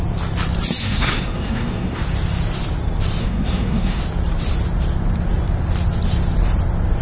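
Hand spreading calcined clay mulch granules over soil, a faint gritty scraping over a steady low background, with one sharp knock about half a second in.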